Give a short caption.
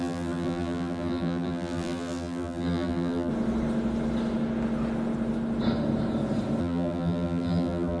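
Steady droning soundtrack of layered held tones.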